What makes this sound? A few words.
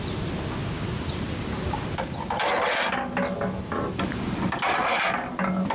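marble run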